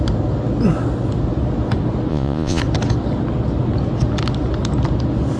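HO-scale model train rolling along its track, picked up by a camera riding on one of its cars: a steady low rumble with scattered light clicks and ticks.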